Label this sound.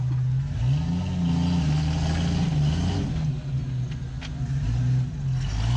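car engine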